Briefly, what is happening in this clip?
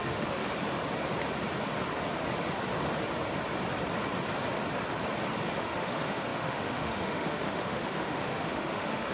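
Fast-flowing river rushing over shallow rapids: a steady, unbroken whitewater rush.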